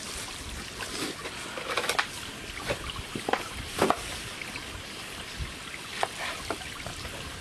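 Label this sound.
frying food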